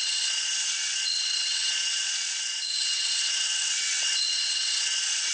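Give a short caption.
Milling machine running a slitting saw that cuts notches into the rim of a thin encoder disc under coolant.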